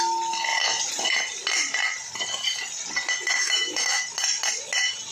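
Metal spoon scraping and clinking against a ceramic plate, tipping ginger-garlic paste and spices into a metal cooking pot: an irregular run of sharp clinks and scrapes, each with a short ring.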